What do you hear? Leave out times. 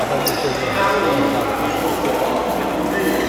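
Badminton rally: sharp racket strikes on the shuttlecock at irregular intervals, echoing in a large sports hall over a steady murmur of voices.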